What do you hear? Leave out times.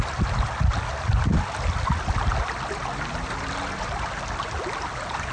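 Shallow river running over stones: a steady rushing hiss.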